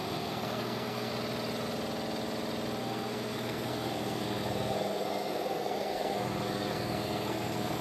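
Electric multi-cylinder air compressor on 220-volt power switching on abruptly a moment in, then running steadily with its motor and pump droning evenly. It starts normally on the rewired 4-prong connection.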